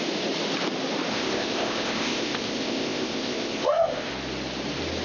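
Steady rush of a waterfall pouring into a pool. About three and a half seconds in, a person gives one short, loud whoop.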